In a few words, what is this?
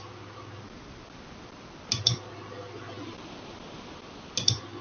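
click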